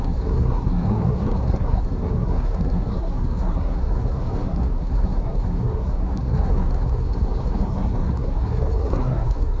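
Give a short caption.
Wind rushing over the microphone of a bike-mounted camera on a fast road-bike descent: a loud, steady, deep rush.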